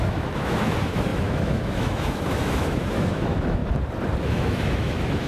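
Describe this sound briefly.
Wind buffeting the microphone and water rushing along the hull of a Hanse 455 sailing yacht under sail in a fresh breeze, a steady rush of noise.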